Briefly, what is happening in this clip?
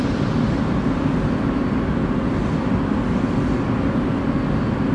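Mechanical multi-level parking lift running, a steady low drone from its drive as a car pallet moves between levels.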